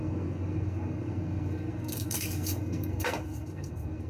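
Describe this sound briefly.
Kitchen prep handling as garlic is got ready: a few light clicks and taps.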